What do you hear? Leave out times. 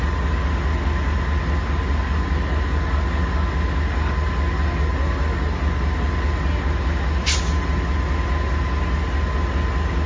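Diesel-electric freight locomotives running as they move a cut of freight cars through the yard: a steady low engine rumble with a steady high whine over it.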